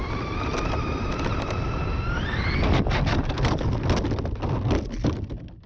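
Electric motor and drivetrain of a Traxxas Slash 2WD RC truck whining at speed over gravel, rising in pitch as it accelerates. About three seconds in, the whine cuts out and a quick run of clattering knocks follows as the truck tumbles over, dying away near the end.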